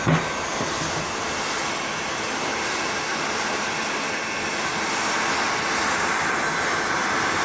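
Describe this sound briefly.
Hot-air heat gun blowing steadily while it heats the headlight to soften the lens sealant.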